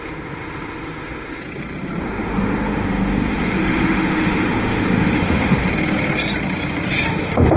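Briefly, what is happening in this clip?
SUV engine running as the vehicle drives off a ferry along wooden planks onto sand.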